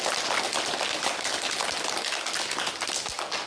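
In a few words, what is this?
applause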